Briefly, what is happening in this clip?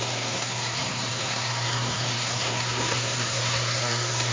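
Solid-state Tesla coil running continuous-wave on smoothed DC: the streamer discharge off its topload makes a steady hiss over a low buzz.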